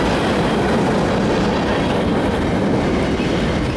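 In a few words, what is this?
freight train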